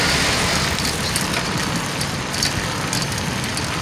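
Steady rushing noise of wind on the microphone and road noise from riding a bicycle along a paved street, with a few faint clicks.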